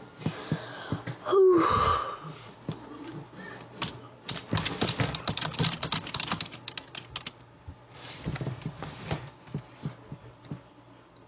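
Handling noise close to the microphone: a dense run of sharp taps and clicks, like fingers tapping on the recording device, with rustling. About one and a half seconds in comes a short, loud sound that rises in pitch, the loudest thing here.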